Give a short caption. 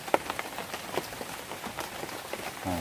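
Steady rain falling on a shallow stream and the vegetation along it: an even patter with scattered sharp drop ticks.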